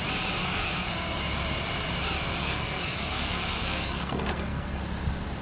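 RC drag car's brushless electric motor whining at part throttle, its high pitch wavering up and down, then winding down and stopping about three and a half seconds in.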